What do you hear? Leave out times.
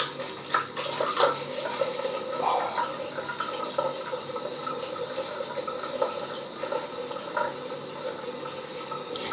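Three-blade razor scraping through long stubble on a gel-lathered scalp in repeated short strokes.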